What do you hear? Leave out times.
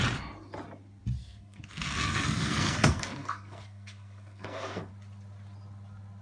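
Water splashing in two loud bursts as Cuvier's dwarf caimans lunge at food.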